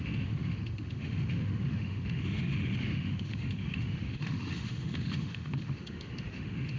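Wind rumbling on the microphone over choppy river water slapping against a kayak hull, with scattered small clicks and knocks.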